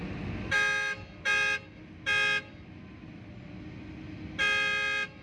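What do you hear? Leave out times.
A vehicle horn at a mine loading site sounds four blasts: three short ones in quick succession.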